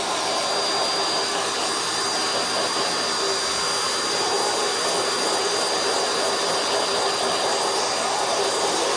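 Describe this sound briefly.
Vacuum cleaner with a brush head running steadily as it is passed over a laptop's keyboard and screen bezel to lift dust.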